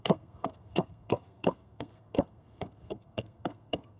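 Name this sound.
hatchet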